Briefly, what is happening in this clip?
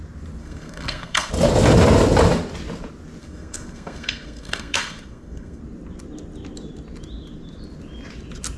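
Scattered light clicks and taps of small hand tools and metal parts being worked on a motorcycle rearset's shift linkage.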